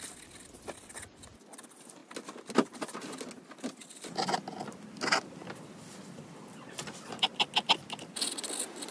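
Pencil drawing on sketchbook paper: short scratchy strokes and light taps of the point on the page, turning into a steadier faint scratching near the end.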